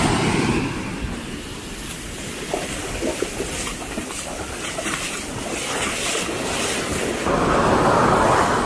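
Ocean surf breaking and washing up a sandy shore, swelling loudly at the start and again about seven seconds in, with wind rumbling on the microphone.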